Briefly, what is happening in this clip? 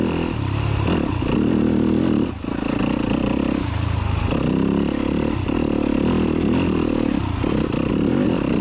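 Yamaha YZ250FX four-stroke single-cylinder dirt bike engine running at trail-riding speed, its note rising and falling with frequent brief dips as the throttle is rolled off and back on.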